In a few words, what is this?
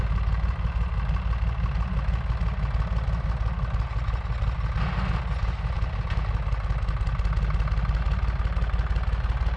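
tractor engine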